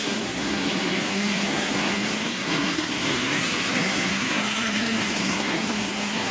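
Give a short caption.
Motocross dirt bike engines running hard on the track, their revs rising and falling as the riders accelerate and shift.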